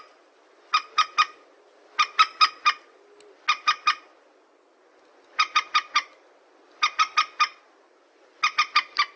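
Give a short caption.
Recorded lure call of a rice-field rail, played to draw birds to a net.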